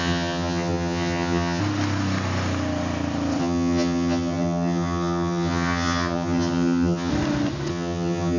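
TVR sports car engine accelerating hard, its revs climbing and dropping several times as it pulls away and changes gear.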